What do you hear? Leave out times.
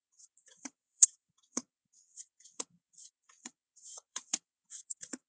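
Thick, gilded-edge oracle cards being handled one at a time: irregular soft swishes of card sliding over card.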